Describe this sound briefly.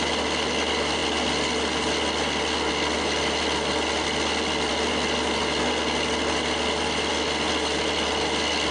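Diesel railway engine idling: a loud, steady drone with an even low throb that does not change.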